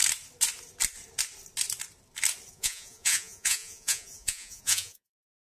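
Hand pepper mill grinding peppercorns, each twist giving a sharp crunch, about fourteen in an even run a little under three a second, stopping abruptly about four and a half seconds in.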